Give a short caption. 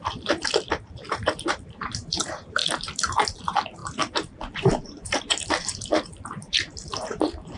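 Close-miked eating sounds: chewing of rice and fried roselle leaves with bamboo shoots, with many small crisp crunches.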